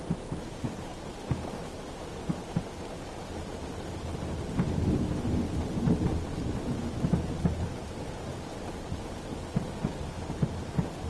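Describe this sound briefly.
Heavy rain drumming on a car roof.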